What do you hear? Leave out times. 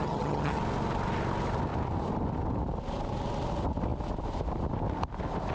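Go-kart engine running at racing speed under heavy wind rumble on the onboard microphone. The engine note holds near one pitch, with a few brief dips.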